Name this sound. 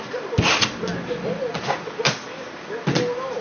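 clicks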